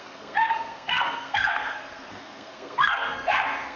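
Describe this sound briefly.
Three-month-old rough collie puppy barking in quick bursts of high-pitched barks at a running vacuum cleaner.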